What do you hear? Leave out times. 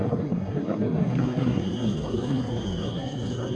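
A dense, steady rumble of many distant New Year's fireworks going off across the city, with scattered sharp cracks.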